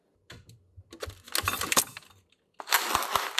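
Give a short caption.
Kitchen handling sounds.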